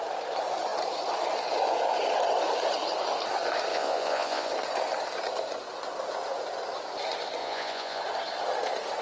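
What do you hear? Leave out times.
Model 060-EA electric locomotive running along sectional track: a steady whirr from its five-pole motor and cardan drive, with the rumble of its wheels on the rails. The sound swells and fades as the locomotive travels along the track.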